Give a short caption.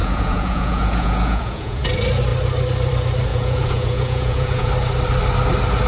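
Heavy diesel engines running.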